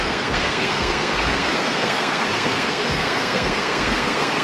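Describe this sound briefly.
Shallow creek water rushing over a low rock ledge and across stones, a steady rush.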